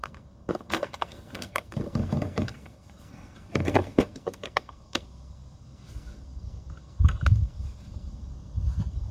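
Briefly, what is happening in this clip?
Irregular plastic clicks, taps and knocks from hands handling a plastic weatherproof cable box, an extension socket and plugs.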